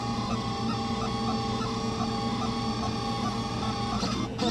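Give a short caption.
Delta 3D printer printing.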